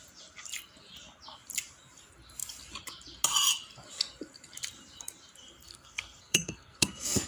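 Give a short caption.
Spoon and fork clinking and scraping against plates of rice and chicken, in scattered sharp clicks at irregular intervals, a few of them louder.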